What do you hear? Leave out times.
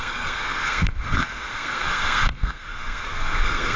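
Water rushing and splashing down a wild-river water slide, heard from right at water level as a rider slides along.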